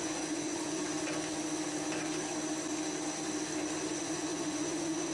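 Kitchen cooker-hood extractor fan running with a steady hum, with a few faint clicks of a spoon against the pot as the goulash is stirred.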